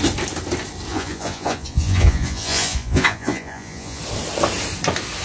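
A hand-worked floor pump inflating a bicycle tyre: a few faint, irregular knocks and clicks from its strokes.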